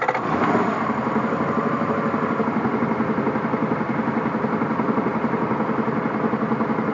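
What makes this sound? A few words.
car engine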